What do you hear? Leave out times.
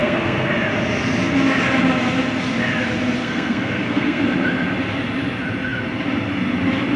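Metronom double-deck coaches, hauled by an electric locomotive, rolling past along a station platform.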